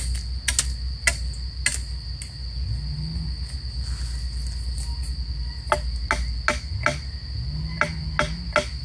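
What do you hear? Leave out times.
Machete blade chopping at wood.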